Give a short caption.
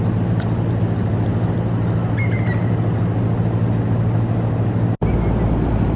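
Outdoor mountain-valley ambience.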